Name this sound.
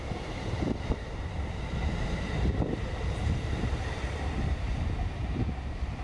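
train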